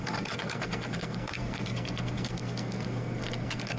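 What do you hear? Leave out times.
Irregular light clicks and scrapes of a small Phillips screwdriver working screws into a laptop's plastic bottom cover, with hands pressing and handling the panel, over a steady low hum.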